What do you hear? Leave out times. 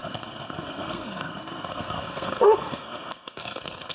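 Ground fountain firework hissing as it sprays sparks.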